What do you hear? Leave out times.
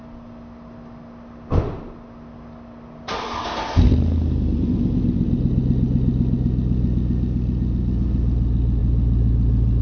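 2001 Chevy Tahoe's V8 cold-starting inside a garage, heard through a custom single exhaust with a Magnaflow glasspack muffler.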